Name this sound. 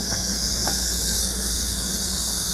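cicadas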